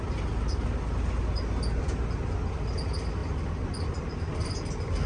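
Moving bus heard from inside the passenger cabin: a steady, loud engine and road rumble, with light ticks scattered through it.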